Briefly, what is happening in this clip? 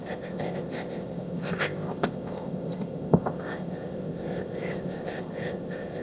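A fillet knife skinning a fish fillet on cardboard: faint scattered scrapes and small taps over a steady low hum.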